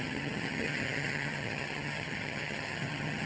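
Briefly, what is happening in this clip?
Model trains running along the layout's track: a steady, noisy rumble of wheels and motors that rises and falls slightly as trains pass.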